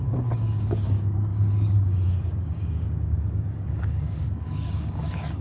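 1/24-scale Axial Deadbolt RC crawler's small electric motor and gears running steadily as it crawls over rocks, with a few light clicks in the first second.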